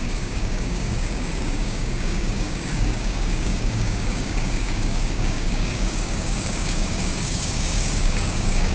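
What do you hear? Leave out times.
Water pouring down the rock into a pool inside a narrow cave gorge.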